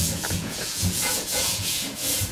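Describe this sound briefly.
Hands and baby clothing rubbing and rustling close to the microphone, a run of short scraping noises.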